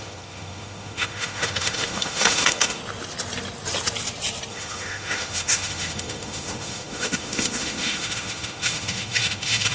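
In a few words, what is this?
knocks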